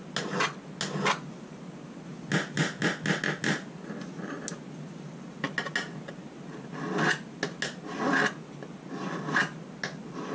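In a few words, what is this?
file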